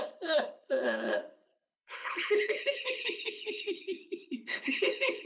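Laughter in rhythmic bursts, each falling in pitch, breaking off briefly about a second in, then starting again as faster, steadier giggling.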